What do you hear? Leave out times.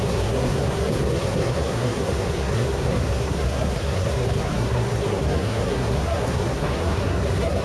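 Sakurajima ferry's propeller wash churning the harbour water: a steady rushing noise with a low rumble under it, unbroken throughout.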